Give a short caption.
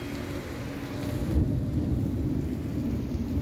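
Heavy rain hissing steadily.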